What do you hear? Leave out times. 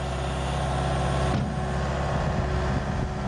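Kubota four-cylinder turbo diesel engine of a Bobcat S205 skid steer running steadily.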